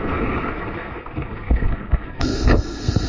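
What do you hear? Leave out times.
Water sloshing and gurgling around a freediver's camera.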